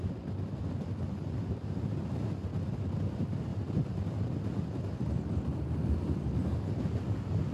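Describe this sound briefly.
Steady low wind rush over the microphone of a Honda Forza scooter riding along, with the scooter's running and road noise underneath.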